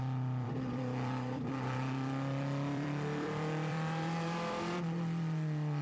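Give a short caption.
Lancia Fulvia HF F&M barchetta's narrow-angle V4 race engine at full load, heard from the open cockpit.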